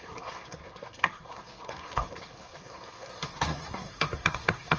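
Kitchen cooking sounds: a low wash of liquid, then a quick run of about eight sharp knocks near the end.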